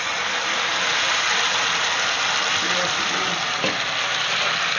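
Rice starch water poured into hot oil in a wok, sizzling and frothing steadily, with a faint click a little under four seconds in.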